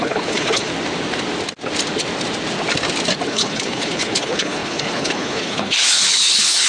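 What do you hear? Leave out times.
Welding arc crackling steadily as the steel exhaust pipe is welded.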